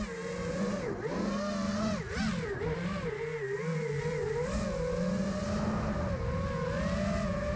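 FPV racing quadcopter's (iFlight Nazgul Evoque F5) electric motors and propellers whining at high throttle, recorded onboard, the pitch wavering up and down quickly with each throttle change.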